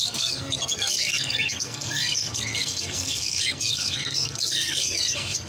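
Many small caged parrots, lovebirds and cockatiels, chirping together: a dense, unbroken chorus of short high chirps overlapping one another.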